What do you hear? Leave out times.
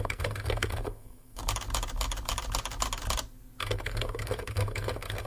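Fast typing on an ABKO K935P V2's Topre-clone capacitive switches, in runs of key clicks broken by three short pauses. The switches have factory-fitted silencing rings, so the upstroke lacks the rattle of stock Topre.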